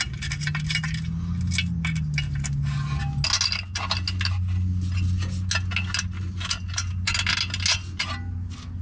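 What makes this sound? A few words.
metal plate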